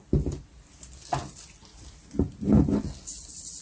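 A few brief soft knocks and handling sounds as a spoonful of minced garlic goes into a glass mixing bowl of greens and the garlic container is set down. The loudest knock comes near three seconds in.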